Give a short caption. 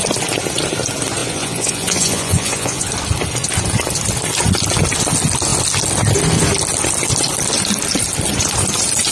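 Kachori deep-frying in hot soybean oil in a wok.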